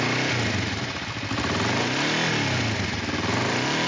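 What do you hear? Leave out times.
The parallel-twin engine of a 2006 Kawasaki Vulcan 500 motorcycle through its stock exhaust, idling steadily.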